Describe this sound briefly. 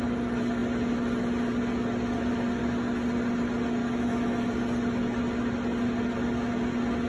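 Electric potter's wheel running at a steady speed: a steady motor hum with one strong low tone over a faint hiss.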